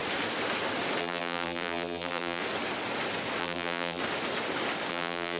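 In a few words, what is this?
rain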